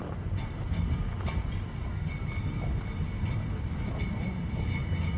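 ÖBB Cityjet Eco battery-electric train running on the line: a steady low rumble with a steady high whine and a few sharp clicks.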